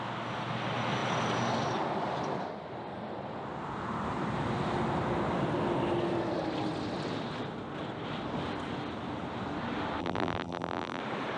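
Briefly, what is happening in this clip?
Heavy diesel trucks with trailers passing on a highway one after another: engine and tyre noise swelling and fading as each goes by.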